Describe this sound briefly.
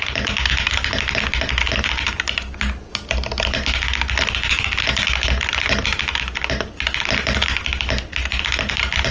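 Typing on a KBDFans Tofu 65 2.0 mechanical keyboard with Alpaca v2 linear switches on an FR4 plate in top mount, DCP Pegaso keycaps, and plate and case foam.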